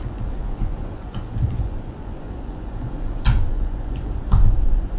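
Scattered keystrokes on a computer keyboard: a handful of separate clicks, the loudest about three and a half seconds in and again near the end, over a faint low hum.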